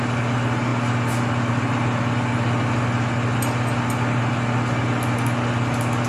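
Metal lathe running steadily with its chuck and a steel rifle barrel spinning, a constant low hum, with a few light ticks.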